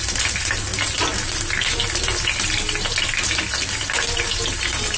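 Chopped onions sizzling and crackling in hot oil in a frying pan, with a louder crackle about four seconds in as a hand drops chopped green chillies into the oil.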